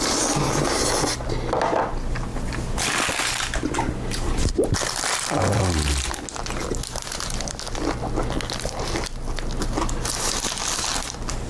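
Close-up eating sounds: ramen broth slurped from a bowl, the gimbap roll's wrapper crinkling as it is handled, then chewing.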